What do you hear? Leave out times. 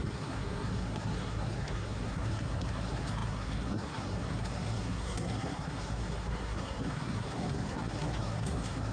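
Vehicle engine running steadily at cruising speed on a gravel road.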